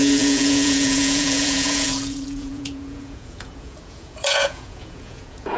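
Water running from a kitchen faucet into a metal cooker pot of meat, shut off about two seconds in. A few faint clicks follow, then one short, loud noise about four and a half seconds in.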